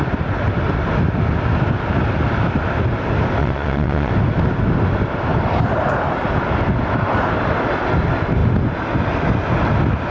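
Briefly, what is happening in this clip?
Steady road and engine noise of a car driving at speed, a constant rumble and hiss with no distinct events.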